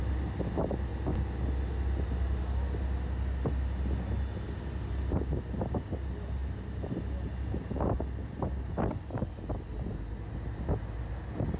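Steady low rumble of a boat's engine heard from on board while under way, with wind on the microphone.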